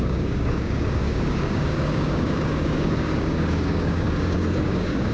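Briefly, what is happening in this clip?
Bajaj Pulsar 220F motorcycle engine running steadily while riding, its pitch drifting slowly up and down, under a constant rush of wind and road noise.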